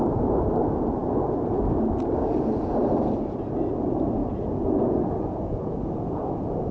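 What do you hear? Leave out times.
C-17 Globemaster III military transport jet flying low overhead: a steady, deep roar from its four turbofan engines, swelling and easing a little as it passes.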